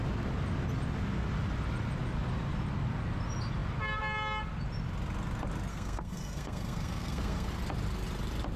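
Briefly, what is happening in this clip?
Steady rumble of street traffic.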